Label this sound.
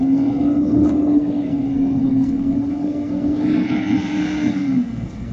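garbage truck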